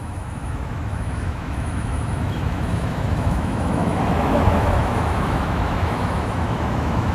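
Low, steady outdoor rumble that slowly grows louder, with a faint high-pitched tone pulsing on and off above it.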